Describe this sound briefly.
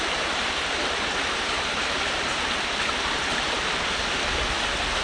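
Steady, even rushing noise.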